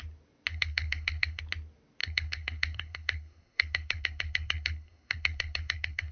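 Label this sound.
keyboard spacebar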